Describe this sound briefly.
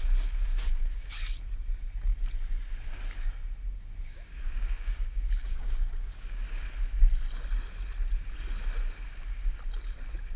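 Double-bladed kayak paddle dipping and splashing in shallow water, with water sloshing against the hull of a KXOne Slider 410 inflatable kayak, over a steady low rumble.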